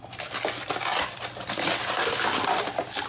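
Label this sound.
plastic bag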